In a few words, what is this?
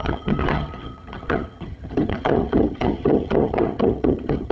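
doorbell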